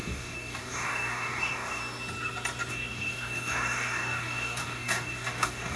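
A towel rubbing a puppy's damp fur in two soft, scratchy stretches, with a few light clicks and taps in the second half, over a steady low hum.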